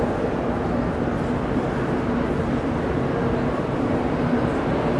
berlin main station, hall
recorded nov 16th, 2008.
Berlin, Germany